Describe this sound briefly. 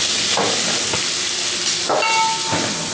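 Diced bacon and calabresa sausage sizzling in their own fat in a nonstick frying pan, stirred with a spoon.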